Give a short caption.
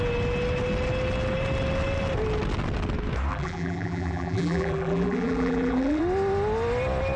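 McLaren twin-turbo V8 under hard acceleration: the revs climb through gear after gear, with a sudden drop in pitch at each upshift.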